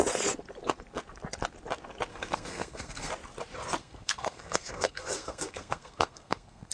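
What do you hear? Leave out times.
Close-miked eating of spicy hot-pot food.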